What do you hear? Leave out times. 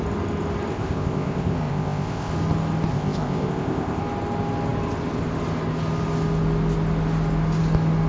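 A steady, low mechanical hum and rumble, with a few held tones.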